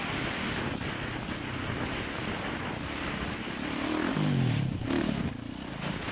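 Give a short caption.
Yamaha YZ450F single-cylinder four-stroke dirt bike engine revving up and down as the rider accelerates and shuts off through the turns.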